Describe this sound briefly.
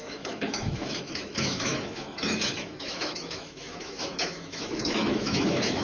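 Steel dishes and utensils clattering and knocking in a stainless-steel dish rack as a hand moves through it, in quick irregular clinks.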